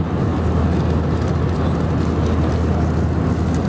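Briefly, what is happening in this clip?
Steady in-flight cabin noise of an Airbus A319 airliner, the engine and airflow noise heaviest in the low end.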